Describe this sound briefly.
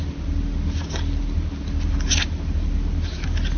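Digimon trading cards being flipped through by hand, giving a few short, irregular soft swishes of card sliding against card, over a faint steady low hum.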